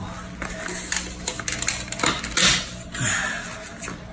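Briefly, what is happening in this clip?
Clicks and knocks of a plastic wheel cover being pried off a golf cart's steel wheel.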